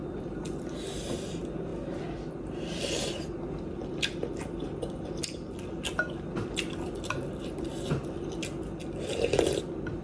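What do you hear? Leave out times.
Eating sounds: a wooden spoon scraping and clinking against a glass bowl of noodle soup, with short slurps and chewing scattered throughout.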